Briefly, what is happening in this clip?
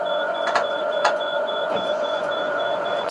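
Steady electrical whine in the cab of a Tatra T6 tram standing with a loss-of-line-voltage fault, with a few sharp clicks and a faint fast ticking.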